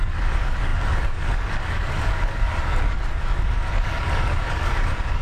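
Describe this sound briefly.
A McCormick tractor's diesel engine running steadily as it pulls a reversible plough through the ground, with a thin steady whine over the deep engine rumble for much of the time.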